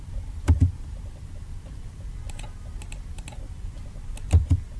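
Computer keyboard and mouse clicks as a drawing is entered: two pairs of sharp clicks, one about a second in and one near the end, with fainter key taps between, over a low steady hum.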